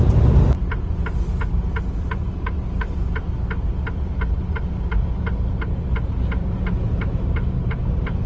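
A semi truck's turn signal clicking steadily, about three clicks a second, heard inside the cab over the low, steady rumble of the engine.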